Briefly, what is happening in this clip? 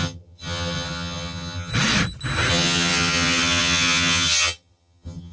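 Cordless drill running in short bursts, mixed with small clicks and knocks.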